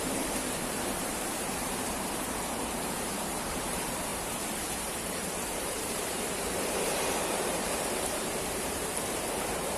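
Steady rush of a fast, shallow river churning over rocks, an even wash of water noise.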